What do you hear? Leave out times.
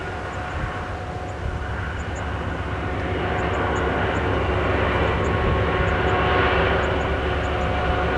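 Two BNSF diesel-electric locomotives leading a freight train approach and pass, their engines a steady drone of several tones over a low rumble.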